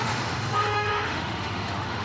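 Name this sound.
traffic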